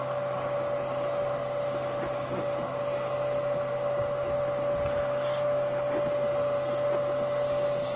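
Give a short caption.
A steady motor drone with a constant whine on one pitch, unchanging throughout.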